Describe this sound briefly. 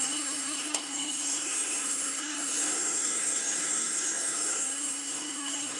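Brake lathe turning a brake drum while its cutting tool resurfaces the drum: a steady machine tone with a high scraping ring from the cut.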